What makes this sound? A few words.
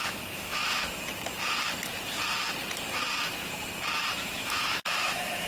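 cockatoo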